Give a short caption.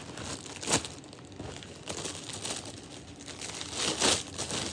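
Plastic packaging bag crinkling and rustling as it is handled and opened.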